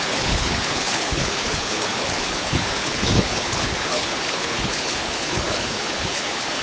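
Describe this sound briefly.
Outdoor wind: a steady hiss with irregular low gusts buffeting the microphone.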